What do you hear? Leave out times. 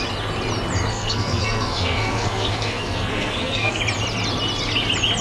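Small birds chirping and twittering, many quick high calls overlapping throughout, over a steady low hum.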